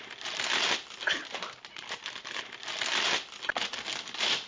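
Clear plastic zip-top bag crinkling and rustling as it is handled and its contents are shaken about, in irregular bursts with a louder crinkle near the end.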